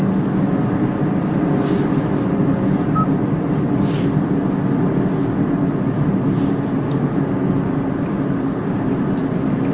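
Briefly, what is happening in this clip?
Steady road and tyre noise heard inside the cabin of a Kia EV6 electric car driving on the road, with no engine sound. A few faint short clicks and soft pips are scattered through it.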